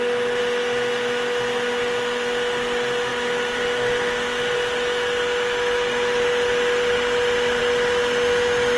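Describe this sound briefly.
CNC router spindle running steadily with a high whine while it carves a 3D relief into wood.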